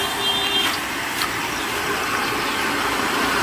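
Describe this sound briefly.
A motor vehicle engine running.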